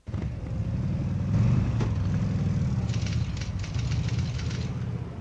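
A car engine running as the car pulls away, on old archive film sound. A quick run of ticks sits over it in the middle.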